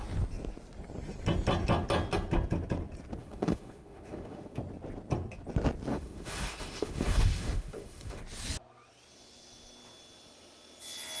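A plywood board being slid and shifted on a table saw's top against the fence, giving irregular knocks and rubbing; the saw is not running. About nine seconds in the sound cuts off abruptly to a much quieter stretch.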